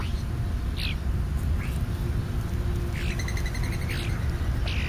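European starlings calling: short down-slurred whistles about once a second, with a rapid buzzy rattle midway, over a steady low rumble.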